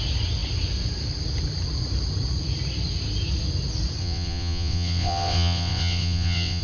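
Steady high drone of insects in tropical forest over a low steady rumble, with a few short chirping calls about four and a half to six seconds in.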